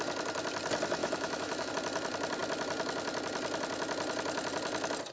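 Janome computerized sewing machine stitching a seam through pieced cotton quilt fabric. It runs at a steady fast speed for about five seconds, then stops abruptly near the end.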